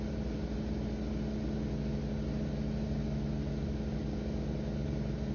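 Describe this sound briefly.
Steady hum of a washing appliance's pump motor, with water spraying inside the tub.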